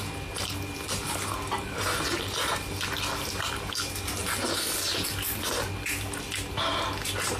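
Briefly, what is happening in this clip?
Close-miked eating: a person biting, tearing and chewing meat off a braised lamb leg bone, with frequent irregular wet smacks and clicks of the mouth over a low steady hum.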